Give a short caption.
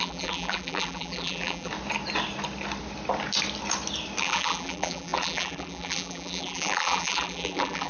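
Close-up chewing and biting sounds of a person eating chicken wings and biryani with the hands.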